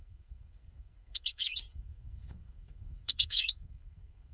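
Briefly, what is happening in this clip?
European goldfinch singing.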